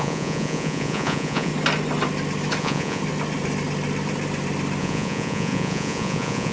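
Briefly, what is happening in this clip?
Diesel engine of a JCB 3DX backhoe loader running steadily while the backhoe arm digs.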